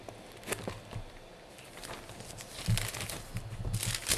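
Paper pages rustling and crinkling as they are turned, in soft scattered bursts that grow busier near the end.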